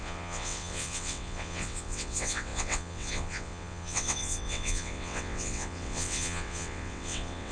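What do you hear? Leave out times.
Close-miked mouth sounds of eating tomato soup: wet clicks, lip smacks and chewing.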